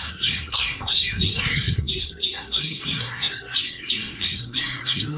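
Small birds chirping faintly: a steady series of short, falling chirps, about three a second.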